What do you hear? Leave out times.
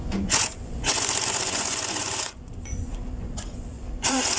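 Pneumatic impact wrench hammering on bolts on a Mercedes-Benz Actros truck's cylinder head. It gives two short bursts.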